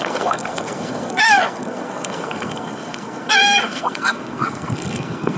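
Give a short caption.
Water sloshing and splashing around a camera held at the surface, broken by about seven short, squeaky pitched calls that rise and fall in pitch.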